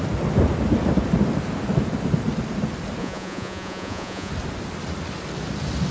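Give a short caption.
Steady heavy rain with rolling thunder.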